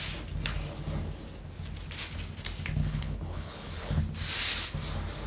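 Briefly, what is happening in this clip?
Fingers running firmly along the folds of a long paper strip to crease them sharp.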